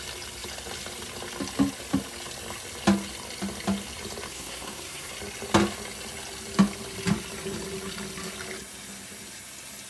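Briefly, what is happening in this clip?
Kitchen faucet running steadily into a stainless steel sink while a pot lid is scrubbed under the stream with a sponge.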